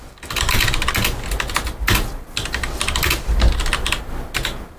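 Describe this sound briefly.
Typing on a computer keyboard: quick runs of key clicks.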